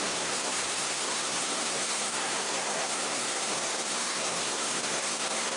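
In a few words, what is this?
waterfall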